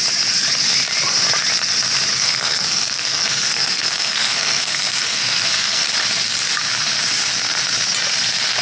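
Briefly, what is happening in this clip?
Hamburg steak patties and broccoli sizzling steadily in a black iron frying pan, with a few light clicks.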